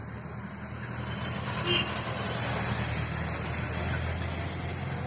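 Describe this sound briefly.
An engine passing by.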